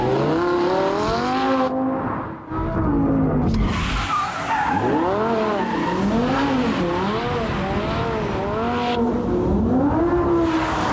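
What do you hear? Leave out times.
Lamborghini Huracán drift car's V10 engine revving up and down over and over through a drift, with tyres squealing and skidding as the rear wheels spin.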